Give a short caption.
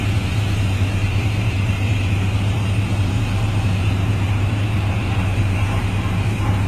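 Steady low hum of a running motor over an even hiss, unchanging throughout.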